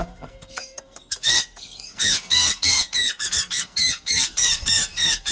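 Sun conures screeching in alarm as one is grabbed by a gloved hand: a rapid run of loud, harsh calls, about four a second, with a brief lull about half a second in.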